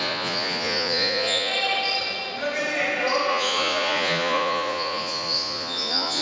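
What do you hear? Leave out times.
Sounds of a basketball game in an echoing sports hall.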